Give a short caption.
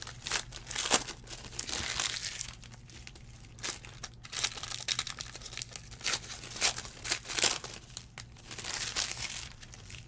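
Foil wrappers of trading-card packs crinkling and tearing as the packs are ripped open by hand, in irregular bursts of crackle.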